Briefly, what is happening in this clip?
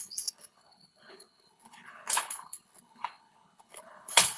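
A knife scoring a tin of crumbly, porous Mysore pak into pieces.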